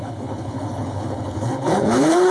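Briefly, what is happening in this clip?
1975 Camaro Super Street dirt car's 355 cubic-inch small-block Chevy V8 (12:1 compression, 180-degree crossover headers) revved repeatedly from idle: a string of quick blips rising and falling.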